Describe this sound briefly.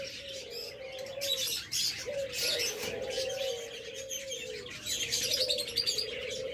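Many caged ringneck doves cooing over and over, their repeated arched coos overlapping without a break, with small cage birds chirping continuously in a higher register above them.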